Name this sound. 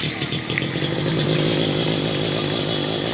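motor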